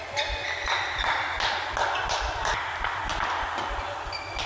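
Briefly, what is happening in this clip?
Badminton rally.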